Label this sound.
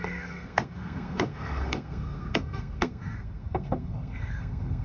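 knife chopping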